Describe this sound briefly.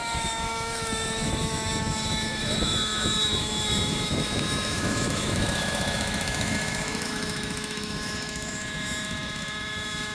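Scale Piper Cub radio-controlled model airplane's engine and propeller, loud at full throttle on the takeoff run and climb-out, its pitch sliding as it passes.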